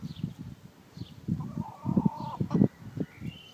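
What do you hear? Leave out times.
Hens clucking and squawking.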